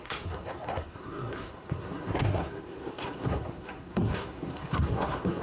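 Footsteps over debris in a damaged building, with irregular knocks, scrapes and crunches of loose material underfoot; two louder knocks stand out, about two and a half and four seconds in.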